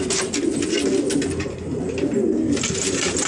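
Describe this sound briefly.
Several domestic pigeons cooing continuously, their low coos overlapping one another, with scattered sharp clicks and scrapes among them.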